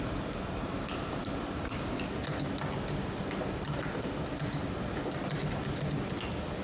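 Typing on a laptop keyboard: quick, irregular key clicks that start about half a second in, come thickest through the middle and thin out near the end.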